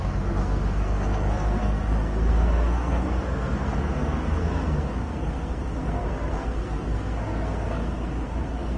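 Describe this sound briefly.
Low steady rumble of motor vehicle engines.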